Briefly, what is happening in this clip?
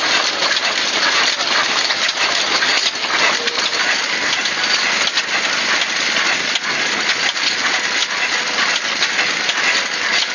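Vintage stationary engine running, with a steady, dense mechanical clatter of clicks and knocks.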